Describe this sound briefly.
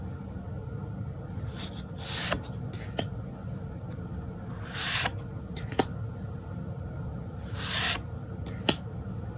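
Tarot cards being flipped one at a time.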